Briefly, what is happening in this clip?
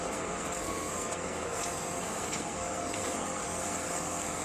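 Steady mechanical hum with a constant high hiss, the background noise of a building site, with a few faint ticks.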